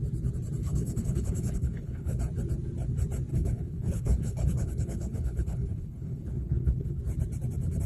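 Coloured pencil scratching faintly on paper in rapid back-and-forth shading strokes.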